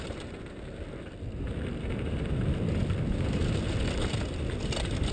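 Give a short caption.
Wind rumbling over a helmet-mounted GoPro and mountain bike tyres rolling over gravel and packed dirt during a fast downhill run.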